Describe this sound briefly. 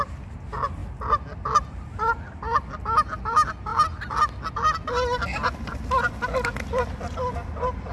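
Waterfowl calling over and over.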